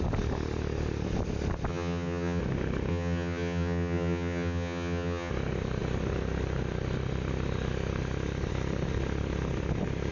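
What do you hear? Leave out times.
Motorcycle engine running steadily while riding, heard from on the bike.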